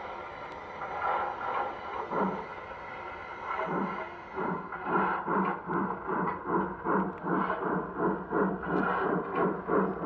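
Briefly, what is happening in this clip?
Garden-scale model steam locomotive's sound unit chuffing. It starts irregularly.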